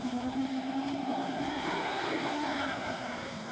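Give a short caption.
Electric RC speedboat running at speed on 4S/6S LiPo power.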